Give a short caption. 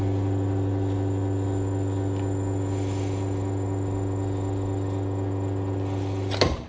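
La Marzocco espresso machine's pump running with a steady low hum while a shot extracts.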